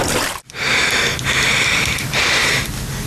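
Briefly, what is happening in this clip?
Water splashing and trickling as it is thrown from a metal bowl over a water buffalo standing in shallow river water, cut off abruptly. After a brief silence, a person breathes hard and audibly: about four short breaths, the last one fainter.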